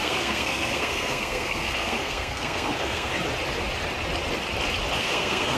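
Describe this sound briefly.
Steady wash of seawater against a breakwater, a continuous even noise with no distinct strokes.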